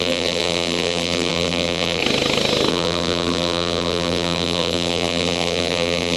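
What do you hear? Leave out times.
Helicopter running on the ground: a steady turbine whine over the fast, even beat of its turning rotor.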